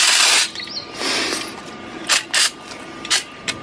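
Aerosol brake cleaner spraying onto a pressure washer pump head: a long hiss that stops about half a second in, then a fainter spray and several short squirts.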